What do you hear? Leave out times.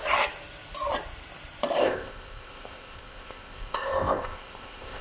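Bread gulab jamun balls deep-frying in oil in a metal pot on a high flame, sizzling steadily. A utensil stirs through the oil in about four short strokes.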